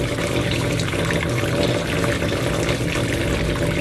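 Kitchen tap running steadily into a sink, with a low hum beneath.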